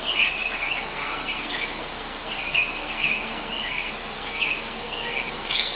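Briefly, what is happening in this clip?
Birds chirping continuously in many short, quick notes over a steady background hiss.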